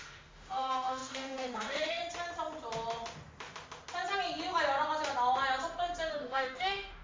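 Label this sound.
chalk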